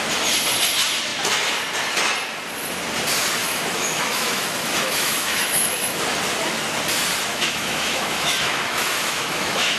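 Loud factory machinery running in a fish-flake processing plant: a dense, steady clattering rattle with irregular clanks and brief high squeaks now and then.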